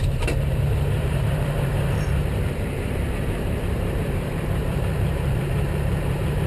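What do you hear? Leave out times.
Peterbilt 379 big-rig diesel engine heard from inside the cab, running steadily.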